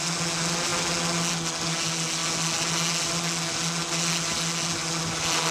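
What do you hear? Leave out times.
Multirotor drone's electric motors and propellers buzzing steadily in flight: one unchanging pitch with many overtones above a hiss.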